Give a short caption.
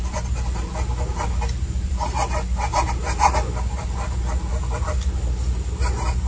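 Fountain pen with a #6 Jowo medium steel nib writing on thin onion skin paper: faint scratching of the nib in short bursts of strokes, with brief pauses between words.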